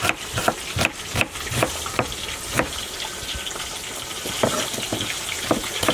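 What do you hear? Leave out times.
Chef's knife striking a wooden cutting board as carrot is sliced and red chillies are chopped.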